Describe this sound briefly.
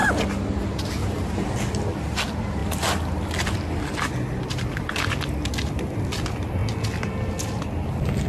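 Footsteps crunching on a dirt and loose-gravel path, irregular steps throughout, over a low steady hum.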